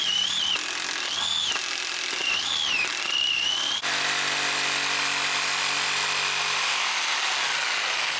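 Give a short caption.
A cordless drill with a twist bit whines as it bores a starter hole through a wooden board, its pitch rising and falling with the trigger.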